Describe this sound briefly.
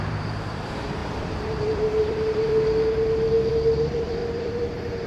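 Boeing 777-300's Rolls-Royce Trent 800 turbofans running as the airliner taxis: a steady jet rumble and hiss.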